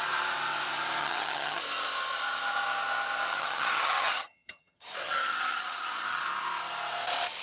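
Ryobi jigsaw with a metal-cutting blade running and cutting through 1/8-inch aluminum sheet, a steady buzzing saw sound. It breaks off briefly about four seconds in, then cuts again and stops near the end.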